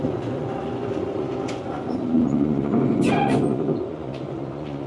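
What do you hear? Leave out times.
Semi truck's diesel engine and road noise inside the cab at highway speed, a steady drone.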